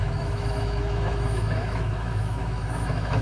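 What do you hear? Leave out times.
Wheeled excavator's diesel engine running steadily under load as it digs.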